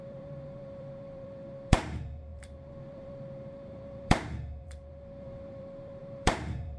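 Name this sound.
revolver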